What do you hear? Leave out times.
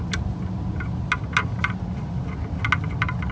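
Hand screwdriver turning screws down into the plastic housing of a pool pump's drive, giving irregular small clicks and ticks, with a steady low hum underneath.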